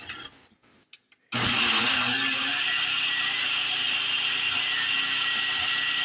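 Cuisinart countertop blender: after a few faint clicks it switches on abruptly about one and a half seconds in and runs steadily, blending fruit puree in its jar.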